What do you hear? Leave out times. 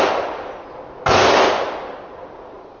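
Rifle shots on a covered firing range, each a sharp report with a ringing echo.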